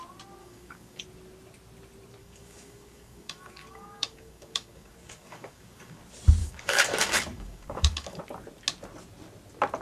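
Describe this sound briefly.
Cats moving about a room: scattered knocks, taps and scuffles against the floor and toys.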